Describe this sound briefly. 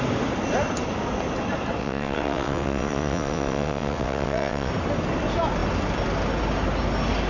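City street ambience.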